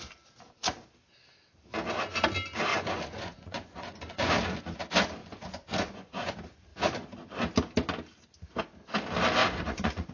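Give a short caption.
Rustling, scraping and irregular knocks of a dishwasher's drain hose, water line and power cord being fed through holes in a wooden sink cabinet.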